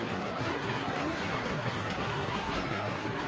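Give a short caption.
Wind buffeting the microphone of a motorcycle-mounted camera at riding speed, loud and steady, with the Yamaha RX-King's two-stroke single-cylinder engine faintly audible underneath, its note drifting slightly in pitch as the speed changes.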